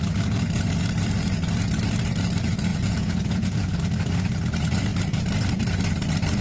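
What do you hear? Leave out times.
1980s rear-engine dragster's engine idling steadily, freshly started: a loud, even, low-pitched running sound with no revving.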